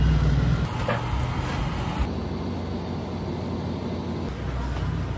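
Steady low roar of a gas burner heating a dye vat, with workshop noise. It is loudest at first, drops back about half a second in, and swells again near the end.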